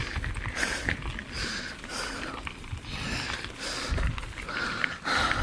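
A cyclist breathing hard while pedalling, breaths coming in soft rushes about once a second, over the low rumble of tyres rolling on a gravel track.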